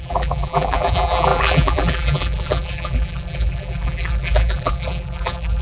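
Raccoon kits crunching dry kibble and scrabbling in a plastic dish: a run of sharp clicks and crunches over the first two seconds or so, then a steady low hum.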